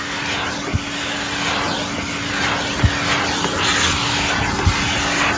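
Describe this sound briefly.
A 1969 Electrolux Model 1205 vacuum cleaner running steadily, with a constant motor hum and the rush of air pulled through its round dusting brush as the brush scrubs a car's carpeted floor mat.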